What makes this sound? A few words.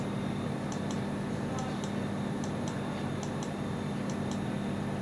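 hum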